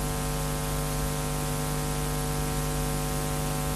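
Steady electrical hum with a stack of evenly spaced overtones over constant hiss.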